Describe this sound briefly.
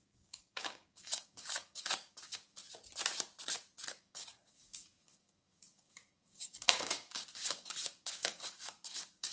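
Tarot cards being shuffled and handled: quick runs of short card flicks and slaps.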